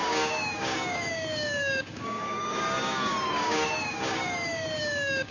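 Police car siren wailing in two sweeps: the pitch climbs slowly, then glides down, and each sweep cuts off suddenly before the next starts. A steady low rumble runs underneath.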